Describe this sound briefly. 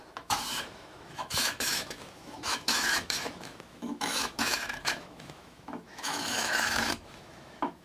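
Steel card scraper scraping along the edge of a wooden board clamped in a vise, in a series of dry, rasping strokes. Most strokes are short.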